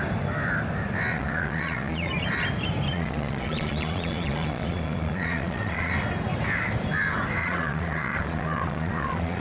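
Crows cawing over and over in bursts, with a short lull about three to five seconds in, over a steady low rumble.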